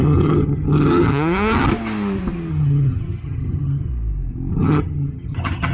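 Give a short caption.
Turbocharged Mazda RX-7 engine being revved in the open air.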